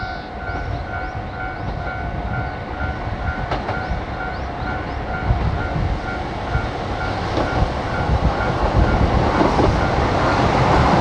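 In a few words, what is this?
train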